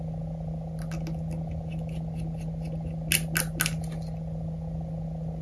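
Small tools clicking on an iPhone 11's internal metal parts while it is put back together: a few faint clicks, then three sharper ones in quick succession about three and a half seconds in, over a steady low hum.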